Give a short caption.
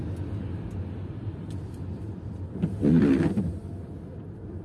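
Steady low rumble of a car's engine and tyres heard from inside the cabin, crawling in slow stop-and-go traffic.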